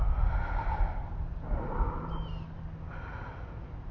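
A woman breathing hard and audibly, close to the microphone: about three long breaths in and out while exerting herself in seated leg lifts.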